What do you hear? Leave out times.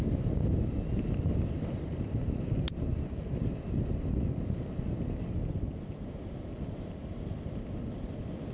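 Wind buffeting an action camera's microphone and mountain bike tyres rumbling over a dirt forest trail at speed.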